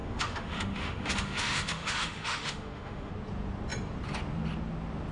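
Hand ratchet turning a bolt through a long socket extension: quick runs of sharp metallic clicks, mostly in the first half, with a few more near the end, over a steady low hum.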